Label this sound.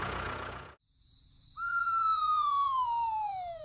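whistle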